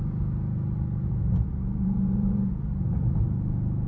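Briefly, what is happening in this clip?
Dodge Charger Scat Pack's 392 Hemi V8 with catless mid-pipes, heard inside the cabin while driving.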